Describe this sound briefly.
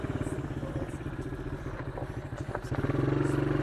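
125cc quad's single-cylinder engine running at low speed, with an even pulsing beat.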